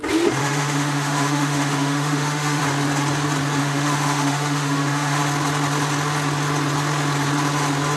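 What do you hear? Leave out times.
Countertop electric blender running at a steady speed, whirring through a thin mix of yogurt, water and salt to make lassi.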